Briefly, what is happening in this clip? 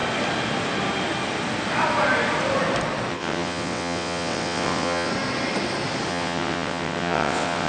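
Steady industrial shop background noise with faint, indistinct voices, broken by a few sharp metallic clinks of the steel tooling, about three over the stretch.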